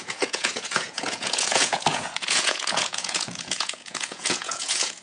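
A cardboard blind box being pulled open by hand and its packaging crinkled and torn: a dense run of crackles and rustles.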